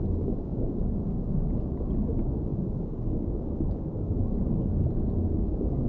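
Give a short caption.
Underwater ambience: a low, muffled rumble of water that swells and eases slowly, with a few faint ticks scattered over it.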